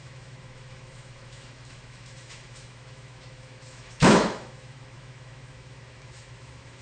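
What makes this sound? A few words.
plastic packaging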